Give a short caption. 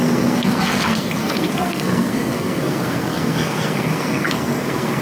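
Pool water lapping and sloshing softly, with scattered small splashes and drips, as a floating person is moved slowly through it.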